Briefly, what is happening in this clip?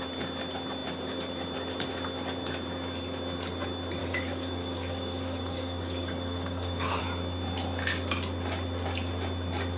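A person eating by hand from ceramic bowls: scattered light clinks of the bowls and a spoon, with small mouth sounds, over a steady low hum.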